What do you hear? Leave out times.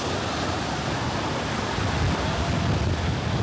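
Surf and wind on a beach, a loud, even rush with wind buffeting the microphone.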